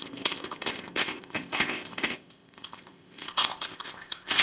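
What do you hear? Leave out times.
Rapid small metallic clicks and clinks of hands and tools working a leaking chrome sink drain trap under a washbasin.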